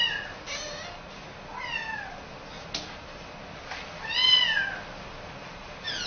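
Domestic cat meowing repeatedly, about five meows, most falling in pitch, the loudest and longest about four seconds in. A single sharp click about two and a half seconds in.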